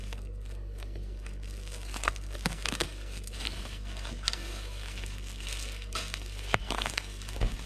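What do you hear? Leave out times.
Bubble wrap and packing tape crinkling and rustling in irregular crackles as they are slit with a knife blade and pulled apart by hand.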